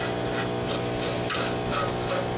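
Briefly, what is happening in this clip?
Steady hum and hash from the Swan 350 tube transceiver's speaker, its receiver running with no antenna, broken by a few short scrapes and clicks as an antenna connector is screwed on.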